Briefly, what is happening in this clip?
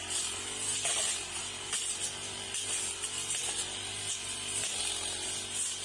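Backpack brush cutter's small petrol engine running at high speed as its cutting head slashes through weeds and brush. Its pitch wavers up and down under the changing load.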